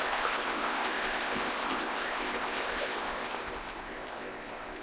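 Small canyon creek running over its stony bed, a steady rush of water that gets quieter about three and a half seconds in.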